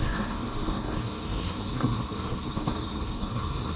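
Open-air boat ambience: a low rumble of wind on the microphone under a steady high insect buzz, with a few faint clicks about halfway through.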